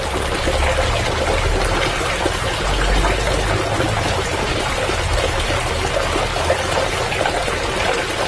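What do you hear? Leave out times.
Steady stream of water pouring from the outlet pipe of a small homemade borewell pump and splashing onto the ground.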